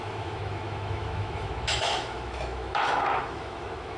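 Kitchenware clattering against a stainless steel pot twice, about two and three seconds in (the second louder), as sliced mushrooms are tipped from a glass bowl into cream sauce and stirred with a spatula. A low steady hum runs underneath.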